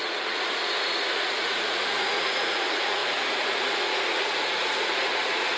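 JNR KiHa 47 diesel railcar running slowly through the station, a steady rushing engine and running noise that grows slightly louder.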